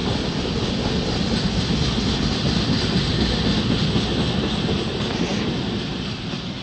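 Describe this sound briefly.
Indian Railways passenger coaches rolling past on the track.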